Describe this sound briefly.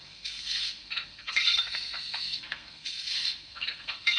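Sound decoder in a Fleischmann N-gauge BR 044 steam locomotive model playing its uncoupling sound through the model's small speaker: a series of short metallic clinks and clanks of the couplings, with bursts of hiss.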